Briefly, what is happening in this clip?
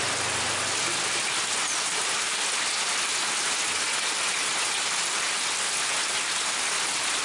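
Steady rain falling, an even hiss of many fine drops.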